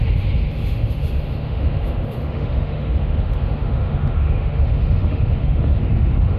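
Wind buffeting the microphone outdoors, a steady, choppy low rumble.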